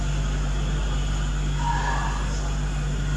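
A steady low hum over faint background noise, with a brief faint sound about one and a half seconds in.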